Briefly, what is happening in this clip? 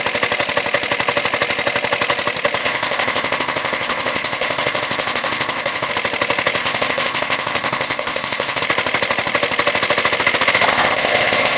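The 75cc engine of a Qualcast Commodore reel mower running, a fast, steady popping exhaust beat; it has compression again after its valves were lapped and the cylinder deglazed.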